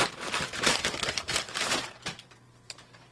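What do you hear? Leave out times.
Packaging crinkling and rustling as it is opened by hand.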